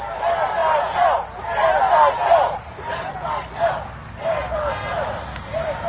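Voices of people talking in the background, not close to the microphone, over a steady low rumble of traffic.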